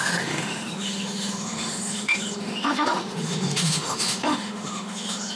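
A spoon scraping and clinking against a steel mixer jar as thick shake is scooped out into a jug, with a sharp clink just under two and a half seconds in and another about four and a half seconds in, over a faint steady hum.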